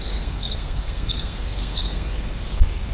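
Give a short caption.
Woodland birdsong picked up by a trail camera's microphone.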